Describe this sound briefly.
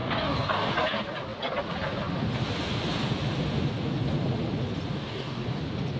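Water rushing and splashing as a steel tugboat hull is rolled upright by a crane, with water cascading off its deck.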